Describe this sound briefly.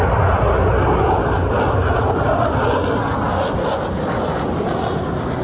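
Jet engine noise from Black Eagles T-50B jet trainers flying past overhead.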